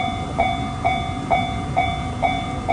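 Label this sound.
level crossing bell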